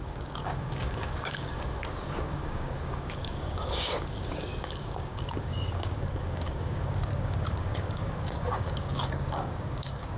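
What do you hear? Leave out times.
Close-miked eating with the hand from a steel plate: fingers mixing rice with curry and potato, scattered clicks and taps on the metal, and chewing of mouthfuls.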